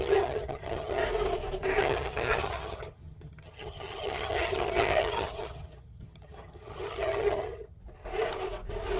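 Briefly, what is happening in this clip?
Remote-control toy articulated bus's small electric motor and plastic gears whirring, with its wheels on a tiled floor.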